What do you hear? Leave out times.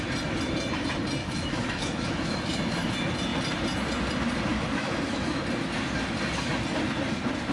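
Freight train rolling steadily past at speed, its wheels running on the rails under a long string of freight cars.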